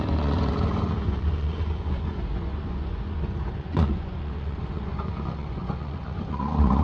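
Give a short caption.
Vincent 1000cc V-twin engine running through an open straight-through exhaust while the motorcycle is ridden. It pulls steadily.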